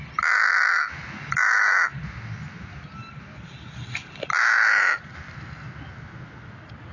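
Pet crow giving three harsh caws, each about half a second long: one just under half a second in, one about one and a half seconds in and one about four and a half seconds in.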